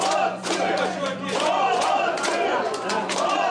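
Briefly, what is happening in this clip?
Concert crowd shouting and chanting together between songs, many voices at once with sharp claps scattered through it, over a steady low amplifier hum.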